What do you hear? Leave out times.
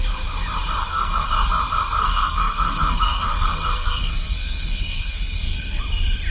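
Frogs calling in a tropical chorus.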